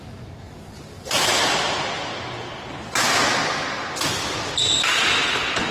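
Badminton rackets striking a shuttlecock in a rally: five sharp cracks, the first two loudest and nearly two seconds apart, then three quicker ones, each echoing in a large hall. A brief high squeak comes just after the third hit.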